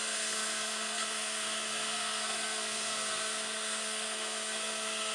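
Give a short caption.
1950s Vactric W404 cylinder vacuum cleaner running with a steady whine.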